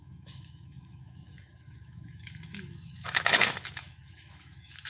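Steady high-pitched night-insect chorus over a low hum. About three seconds in comes a loud, rustling burst lasting under a second.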